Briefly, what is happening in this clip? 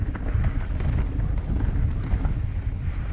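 Wind buffeting the action camera's microphone during a fast mountain-bike descent: a loud, steady low rumble. Over it come tyres running on a dirt trail and a few short knocks and rattles from the bike.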